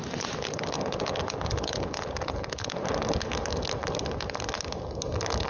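Wood campfire crackling with many sharp, irregular pops, burning fiercely in a strong wind that adds a low, gusting rumble.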